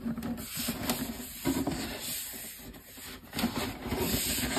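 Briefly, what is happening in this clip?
Hands handling a cardboard Adidas shoebox: irregular rubbing and scraping of the cardboard surface, with a few sharp taps.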